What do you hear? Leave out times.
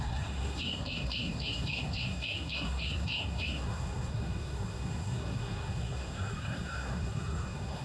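Outdoor birdsong ambience.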